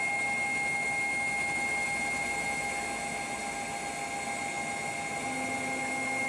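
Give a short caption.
Selective soldering machine running, a steady machine hum with a constant high-pitched whine, while its solder nozzle works along a circuit board's through-hole pins.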